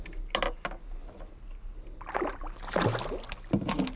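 Water splashing and sloshing beside a small boat as a hooked fish is brought alongside and a landing net is dipped into the water. Short wordless vocal sounds come in the second half.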